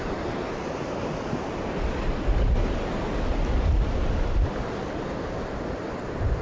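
Ocean surf breaking and washing up a sand beach, a steady rushing wash. Wind buffets the microphone in low gusts around the middle.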